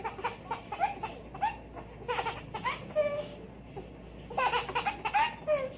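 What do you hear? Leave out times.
A baby laughing hard.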